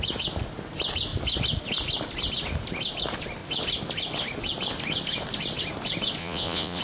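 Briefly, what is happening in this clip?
A small bird calling over and over.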